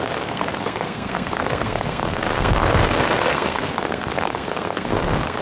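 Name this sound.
rain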